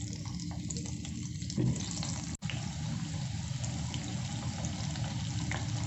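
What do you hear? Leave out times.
Maggi noodle and gram-flour balls deep-frying in hot oil in a pan: a faint, steady sizzle with small crackles.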